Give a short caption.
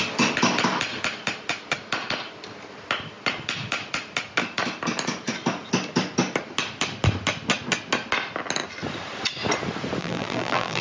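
Hammering on wood.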